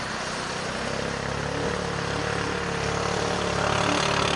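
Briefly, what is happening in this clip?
Racing bangka's engine running flat out as the boat speeds by close to shore.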